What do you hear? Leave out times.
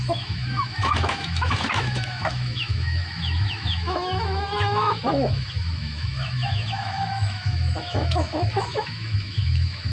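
Free-range chickens clucking as they peck at grated-coconut residue scattered on the ground.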